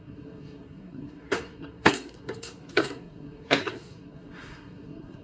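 A metal spoon knocking against a glass bowl about five times, sharp separate clinks over two seconds or so, while cold, clumped instant noodles are worked loose from the bowl.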